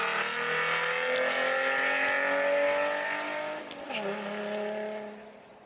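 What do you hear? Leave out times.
Inside the cabin, a Honda Accord Sport's 2.0-litre turbocharged four-cylinder accelerating hard down a drag strip under heavy road rumble, its note rising through each gear of the 10-speed automatic and dropping at every shift.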